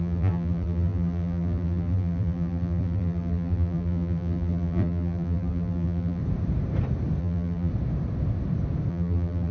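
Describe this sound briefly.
Steady low rumble of engine and airflow noise heard inside the cabin of an Airbus A350 descending on approach, with a few faint clicks.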